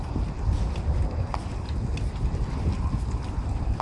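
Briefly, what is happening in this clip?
Wind buffeting a phone microphone over the rumble and rattle of a bicycle rolling over brick paving.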